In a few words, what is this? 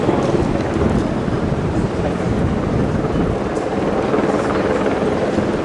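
engine drone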